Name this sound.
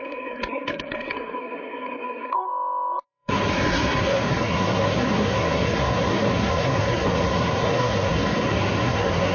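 van engine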